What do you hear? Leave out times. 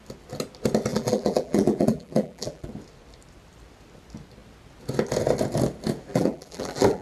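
Cardboard shipping box being opened by hand: tape slit and pulled, flaps scraped back, with irregular clicks, scraping and rustling of cardboard and packaging.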